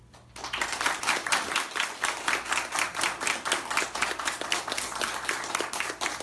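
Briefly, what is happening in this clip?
A small audience applauding.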